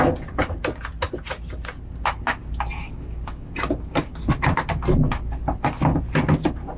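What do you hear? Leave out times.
Plastic parts of a bathroom exhaust fan being handled and fitted together: irregular clicks and knocks as the front cover is set onto the housing and the plastic fan blade is pushed onto the motor shaft.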